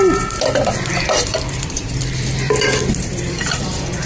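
Steel ladle clinking and scraping against a steel pot and jug as ghee is ladled into the pot: a metal ring fading away at the start, then a few separate short clinks.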